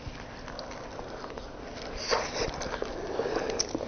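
Two people biting into and chewing slices of pizza topped with fries and cheese: quiet mouth noises with small wet clicks.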